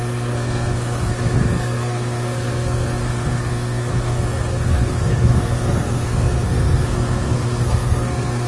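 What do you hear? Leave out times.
Dolphin robotic pool cleaner's motor running with a steady, even hum.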